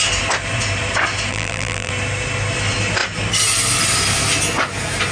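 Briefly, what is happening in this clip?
Electric table saw running with a steady motor hum, ripping through wooden boards in four short cuts, with sharp wooden knocks as the boards are handled and set down.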